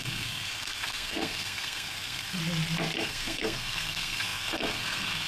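Steel spoon stirring and scraping cooked eggplant sabzi in a metal pan, with a few sharp clinks of the spoon against the pan, over a steady low sizzle of the dish still on the heat.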